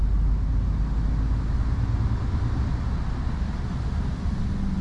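Inside a lorry cab while driving: the diesel engine's steady low drone with road and tyre noise.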